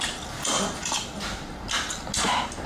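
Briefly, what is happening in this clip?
Close-up eating sounds: wet chewing and lip smacks on a mouthful of lobster meat dipped in sauce, an irregular run of sharp clicky smacks.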